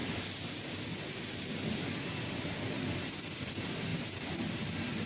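Rustling and sliding of fabric and packaging as a new sock is fitted over the roller tube of a rotary sock printer, in two stretches, one near the start and a longer one past the middle, over the steady background noise of a busy exhibition hall.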